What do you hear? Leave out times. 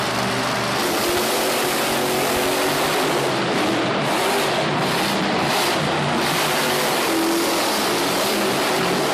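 Monster truck engines (supercharged big-block V8s) running loud.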